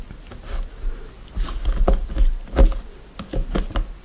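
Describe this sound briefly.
Chopsticks stirring noodles in an instant noodle cup: a quick run of clicks, taps and scrapes against the cup with wet noodle sounds.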